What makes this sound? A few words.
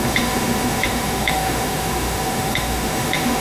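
phone keyboard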